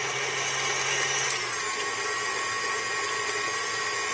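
KitchenAid stand mixer running steadily, its paddle attachment beating a cream cheese and white chocolate filling. The motor's pitch drops slightly about one and a half seconds in.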